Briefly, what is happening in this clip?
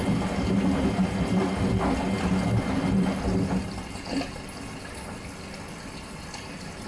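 Miele front-loading washing machine tumbling a wet load.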